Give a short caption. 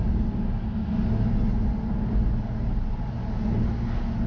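Jaguar F-Type sports car engine running while driving, over steady road and wind noise.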